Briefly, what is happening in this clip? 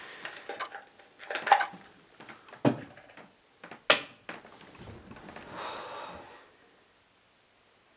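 Bedding rustling as someone turns over in bed, with several sharp knocks from something handled on a bedside table.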